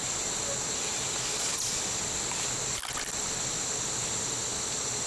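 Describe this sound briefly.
Steady, high-pitched chorus of crickets and other insects.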